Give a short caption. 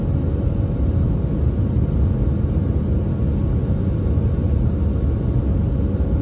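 Steady jet airliner cabin noise on descent, heard inside the cabin: a low rumble of engines and airflow with a faint steady hum above it.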